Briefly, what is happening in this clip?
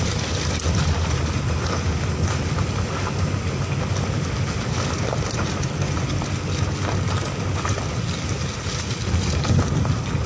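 Vehicle driving along a dirt forest track, its engine running under steady wind noise on the microphone, with a few knocks from the bumpy ground.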